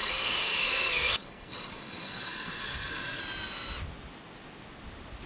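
Cordless drill driving a screw-in tent peg into sand. It runs in two goes: a louder run of about a second and a half that cuts off suddenly, then a quieter run of about two seconds.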